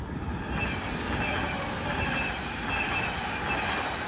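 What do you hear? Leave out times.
SBB electric passenger train passing at speed: a growing rumble becomes a loud rushing of wheels on rail.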